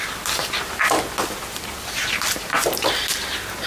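Paper pages of a spiral-bound colouring book being turned and handled: a string of short rustles and flaps, the loudest about a second in.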